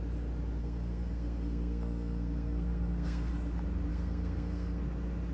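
Cabin noise inside an Okayama Electric Tramway tram: a steady low rumble with an even hum underneath.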